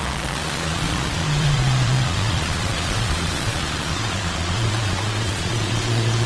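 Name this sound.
vehicle engine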